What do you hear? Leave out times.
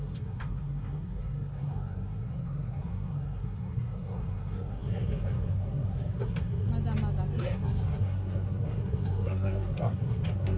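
A tour boat's engine runs with a steady low hum in the dining cabin. There is faint chatter and an occasional small click over it.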